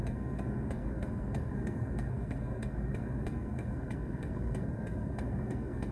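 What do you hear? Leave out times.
Inside the cabin of a BMW i4 M50 electric car.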